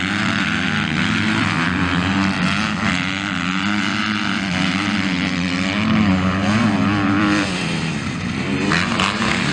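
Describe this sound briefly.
Several MX2-class motocross bikes racing on a dirt track, their engines revving up and down as riders accelerate, shift and back off, with bikes passing near and far without a break.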